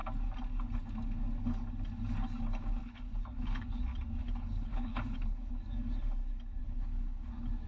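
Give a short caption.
A Jeep Comanche pickup driving off-road, heard from inside the cab: a steady low engine and drivetrain rumble with frequent knocks and rattles from the cab on the rough trail.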